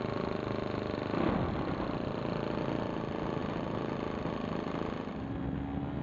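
Model airplane engine running with its propeller spinning close to the microphone, with a brief louder surge about one and a half seconds in and a change in tone a little after five seconds.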